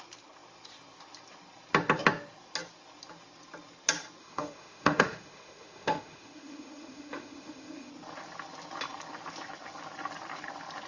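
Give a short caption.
Tomato-based chicken stew simmering and bubbling in a skillet.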